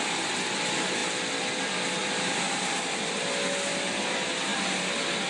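Loud, steady machinery noise from a running cereal production line, its electric motors and stainless-steel processing machines going continuously.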